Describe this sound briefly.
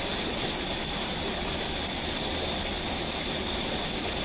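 Steady rush of running water, with a steady high-pitched whine over it.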